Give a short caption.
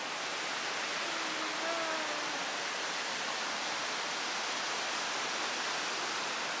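Vickery Creek Falls.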